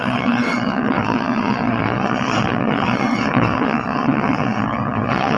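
Wheeled excavator's diesel engine running steadily as it digs, with a few short knocks of the bucket working the ground, two of them close together about three and a half seconds in.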